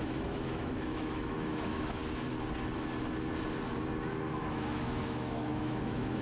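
Motorboat engine running steadily at speed, with the rush and splash of spray from the churning wake.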